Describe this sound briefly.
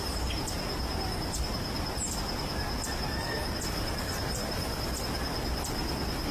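Tropical forest ambience: insects keep up a steady, high, unbroken drone.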